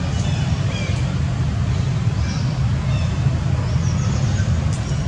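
Outdoor ambience: a steady low rumble throughout, with scattered short, faint, high chirps, likely birds.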